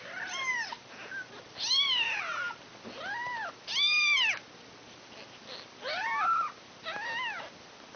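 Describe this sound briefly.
Newborn kittens, four days old, mewing.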